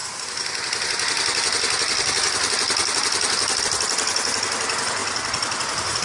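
A machine running with a rapid, steady mechanical rattle, growing louder about half a second in and then holding.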